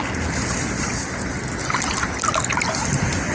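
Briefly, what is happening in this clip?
Legs wading through shallow river water, the water swishing and splashing around them with each stride.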